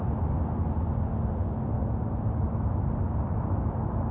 Rose Garden, Allentown, PA, USA - Bells in between Parkway and Chew along Ott
This recording was recorded around 9:00 AM. There was a lot of automobile traffic and I recorded it with a Sony.
5 December 2014